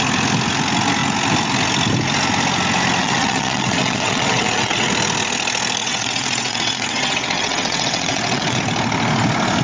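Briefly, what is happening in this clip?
Swaraj tractor's diesel engine running steadily under load while it pulls a rotary tiller through the soil.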